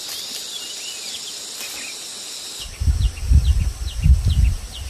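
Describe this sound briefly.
Insects buzzing steadily at a high pitch, with scattered clicks and knocks.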